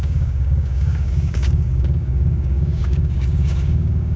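Side-by-side UTV engine idling steadily: an even, low rumble heard from inside the vehicle, with no revving.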